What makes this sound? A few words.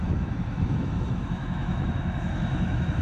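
diesel engine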